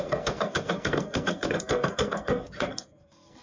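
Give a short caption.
Hand plane shaving oak in quick, short strokes.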